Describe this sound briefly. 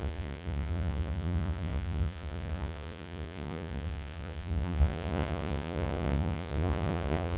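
Road traffic on a wet road: vans, cars and buses passing with engine rumble and tyre noise. The noise changes abruptly several times.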